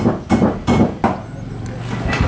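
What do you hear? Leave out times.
Knife chopping on a board in a quick run of sharp knocks.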